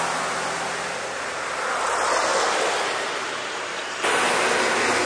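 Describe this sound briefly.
Road traffic.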